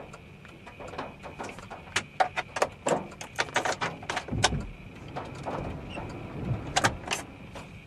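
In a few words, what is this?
rain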